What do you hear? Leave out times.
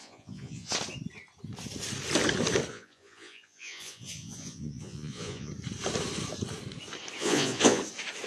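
Handling noise from a bundle of long black plastic pipes being tied with rope and lifted: irregular scraping, rustling and knocks.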